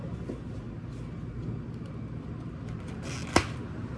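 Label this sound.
cup lid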